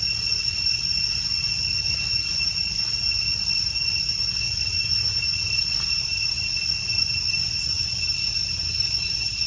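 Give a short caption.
Forest insects, likely cicadas, holding one unbroken high-pitched whine without pulsing, over a steady low rumble.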